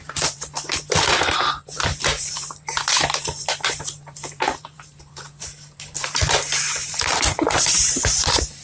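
Rustling and crinkling of a gift-wrapped package being handled, in irregular bursts with small sharp crackles, over a faint steady low hum.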